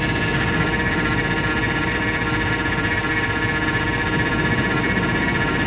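Engine idling with a steady high whine over it. The owner puts the whine down to a leaking power steering hose rather than the belt or a pulley.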